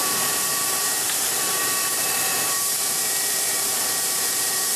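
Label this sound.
shop vacuum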